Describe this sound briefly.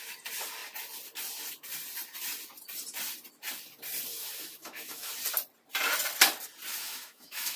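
Rough scraping of hand tools over a damp sand-and-cement mortar floor bed being levelled.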